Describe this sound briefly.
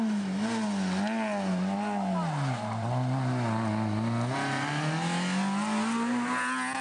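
Rally car engine revving hard, its note rising and falling quickly as the car comes down the road.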